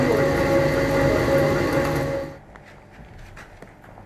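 Soap factory machine running with a steady hum and whine, stopping abruptly about two and a half seconds in; a few faint clicks follow.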